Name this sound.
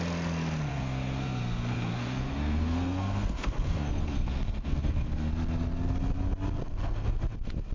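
motorcycle engine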